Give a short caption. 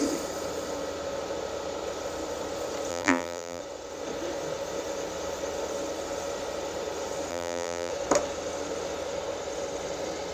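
Small three-phase induction motor driven by a Mitsubishi A700 inverter under sensorless vector torque control, giving a steady electrical whine.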